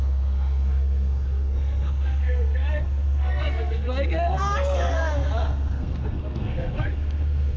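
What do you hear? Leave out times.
Steady low rumble of wind buffeting the microphone high above a motorboat, with the boat's engine underneath.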